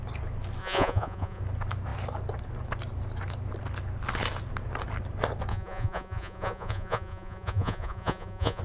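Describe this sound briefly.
Close-miked eating of rice and mutton curry by hand: wet chewing and mouth clicks, with a few louder mouth noises spread through. A steady low hum runs underneath.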